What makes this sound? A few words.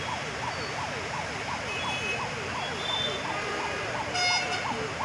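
siren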